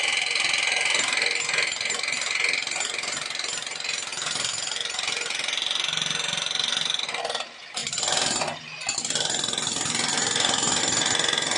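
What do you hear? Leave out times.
Electric 16 kg demolition breaker hammering its chisel bit into concrete. It runs almost continuously, with a few short stops where the trigger is let off.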